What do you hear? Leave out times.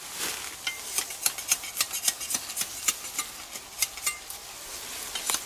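Machete clearing the side shoots off a freshly cut bamboo pole, with brush and dry leaves crackling: a quick, irregular run of sharp taps, clicks and snaps.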